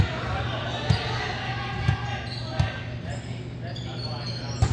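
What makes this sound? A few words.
ball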